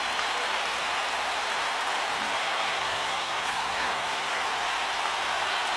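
Large audience applauding, a dense, steady wash of clapping.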